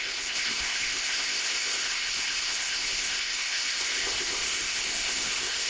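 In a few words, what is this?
bicycle freehub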